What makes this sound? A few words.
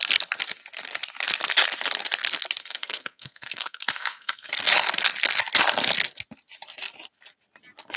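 foil wrapper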